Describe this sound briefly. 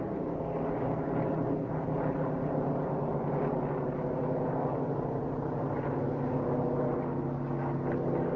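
Propeller-driven aircraft engines droning continuously in flight, their pitch wavering and sliding as the planes manoeuvre.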